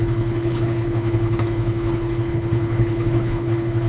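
Steady electrical hum with a constant higher tone, the background noise of a home recording setup, with a few faint clicks.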